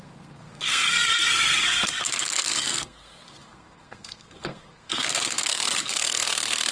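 Cordless electric ratchet driving the screw of a worm-gear hose clamp on a charge-pipe coupler, in two runs. The first, about half a second in, is a wavering motor whine that ends in a quick burst of clicking; the second, from about four and a half seconds in, is a longer, noisier run.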